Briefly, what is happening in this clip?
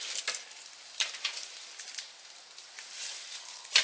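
Dry twigs and leaves crackling and snapping irregularly.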